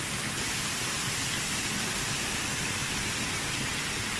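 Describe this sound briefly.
Steady, even hiss of forest ambience.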